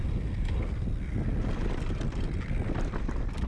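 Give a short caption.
Wind rushing loudly over the microphone of a helmet camera on a downhill mountain bike at speed, with tyres rolling over gravel and dirt and frequent knocks and rattles from the bike over rough trail.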